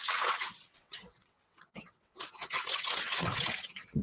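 Foil booster-pack wrappers crinkling and being torn open by hand, in two stretches: one in the first second and a longer one from about two and a half seconds in, with a few soft knocks on the table.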